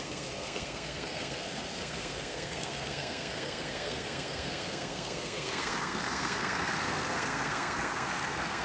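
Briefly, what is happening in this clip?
Water pouring over a small weir and rocks into a pool.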